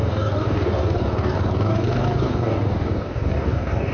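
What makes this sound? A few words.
vehicle engine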